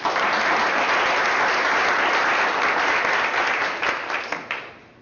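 Audience applauding, starting abruptly and holding steady, then dying away about four and a half seconds in.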